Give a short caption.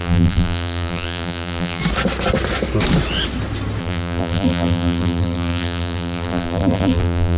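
Cooking over a wood fire: a large metal pot of potatoes boiling and steaming, with scattered knocks and scrapes of a metal skimmer against the pot.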